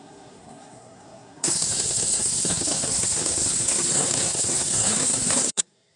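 Shiv Ganga aluminium pressure cooker letting off steam through its whistle weight: a loud hissing blast starts about one and a half seconds in, after a steady low hum, and cuts off abruptly about four seconds later. The whistle is the sign that full pressure has built up inside while the dal cooks.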